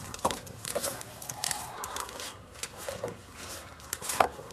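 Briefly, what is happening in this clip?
Jersey cattle eating grain from a plastic feed tub: irregular crunching and clicking.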